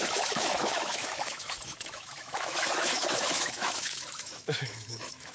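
A dog splashing and wading through shallow lake water at a rocky shore, the splashing loudest through the first two thirds, then quieter as it clambers out over the stones.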